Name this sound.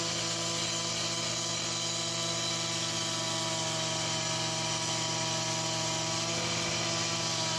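cut-off saw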